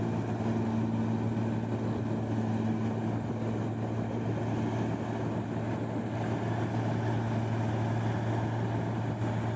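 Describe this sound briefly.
New Holland 1545 combine harvester's engine and machinery running steadily while it harvests rice. A constant low hum with a steady higher tone above it, holding at one level throughout.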